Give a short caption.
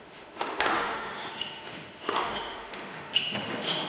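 A squash rally: the ball is struck and cracks off the court walls a few times, with short high squeaks of shoes on the court floor in between.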